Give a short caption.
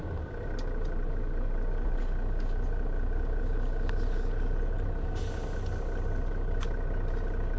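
Mercedes-Benz Citaro city bus diesel engine running steadily.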